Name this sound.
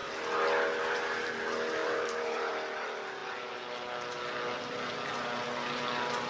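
propeller airplane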